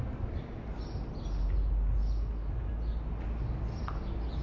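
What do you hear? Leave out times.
Street traffic.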